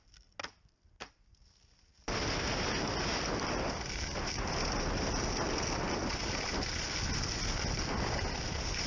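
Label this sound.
skis on snow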